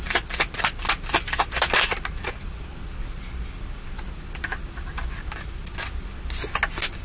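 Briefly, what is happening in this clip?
A tarot deck being shuffled by hand, overhand.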